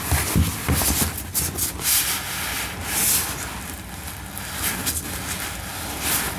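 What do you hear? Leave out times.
Leather boxing gloves handled by gloved hands: irregular rustling and scuffing of leather as they are turned, rubbed and pressed together.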